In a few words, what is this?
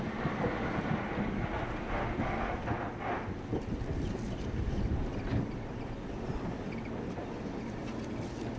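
diesel train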